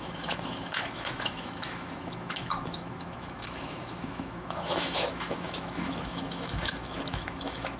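Close-miked chewing and biting of smoked duck, soft mouth sounds with scattered light clicks and a brief louder noise about four and a half seconds in.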